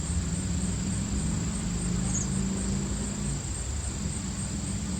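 Insects trilling in a steady, high, thin tone with a faint regular pulse, over a low rumble.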